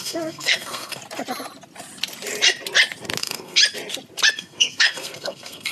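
Labrador puppies yelping: about seven short, high-pitched cries spread over a few seconds.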